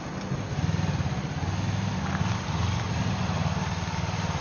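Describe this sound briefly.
Kawasaki Versys 250's parallel-twin engine running at low speed as the motorcycle is ridden slowly.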